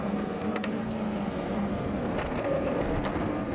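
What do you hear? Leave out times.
Mountain bike riding noise: a steady whirring hum from the moving bike that drifts slightly in pitch with speed, with scattered clicks and rattles from bumps in the path.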